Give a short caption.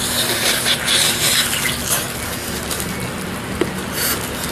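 A man eating from a cooked crocodile tail with loud mouth noises: wet slurps, sucking and lip-smacks, with scattered sharp clicks.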